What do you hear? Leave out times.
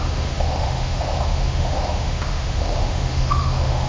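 Flock of wild turkey hens calling faintly.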